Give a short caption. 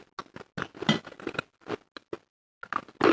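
A person chewing and eating food close to the microphone: many short, irregular mouth clicks and soft wet sounds.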